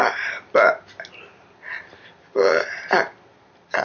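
A woman's wordless vocal sounds in short bursts. The loudest comes right at the start, its pitch sliding down. Shorter ones follow just under a second in, twice about three seconds in, and once at the end.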